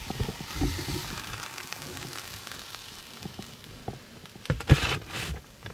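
Steak sizzling faintly on fire-heated rocks, then a couple of short knocks and scrapes about four and a half and five and a half seconds in as it is lifted off with a knife and set on a paper plate.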